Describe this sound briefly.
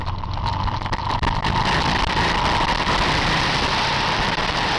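Motorcycle riding heard from a camera mounted on the bike: heavy wind noise across the microphone with the engine running underneath.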